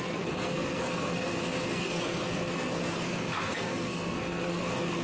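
Automatic tissue-roll bundling and packing machine running: a steady mechanical din with a constant hum, and a single click about two-thirds of the way through.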